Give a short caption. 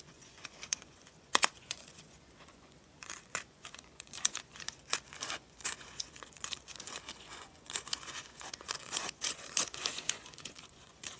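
Small pointed scissors snipping a fabric piece with a paper pattern attached, in short irregular crisp snips, with paper and fabric crinkling as the piece is handled.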